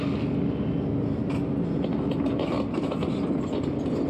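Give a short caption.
Takeuchi TB2150 excavator's diesel engine running steadily at working speed, with occasional knocks.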